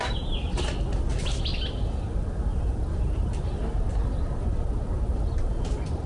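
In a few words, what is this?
bird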